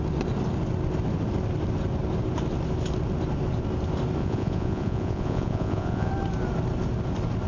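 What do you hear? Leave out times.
Airbus A330-200 turbofan engines heard from inside the passenger cabin at a window seat over the wing during the take-off ground roll.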